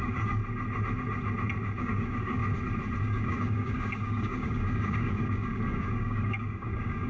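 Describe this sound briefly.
Train engine running steadily on narrow-gauge track, a loud even drone, with light regular clicks of the wheels over the rail joints.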